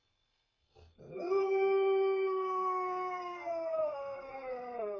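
Alaskan Malamute howling: one long howl that starts about a second in, holds a steady pitch, then falls in pitch as it fades out.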